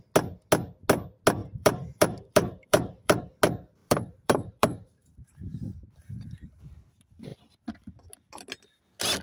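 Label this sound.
hammer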